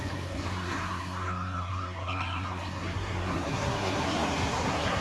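Ring of Fire fairground ride running, its train circling the vertical loop over a steady low hum. About one and a half seconds in comes a brief cluster of high squeals that rise and fall.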